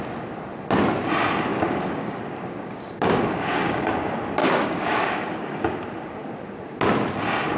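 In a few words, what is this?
fireworks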